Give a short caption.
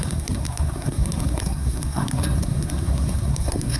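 Wood fire burning, crackling with irregular sharp pops over a low steady rumble.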